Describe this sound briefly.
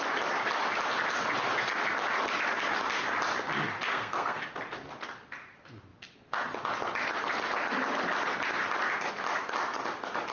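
Audience applauding.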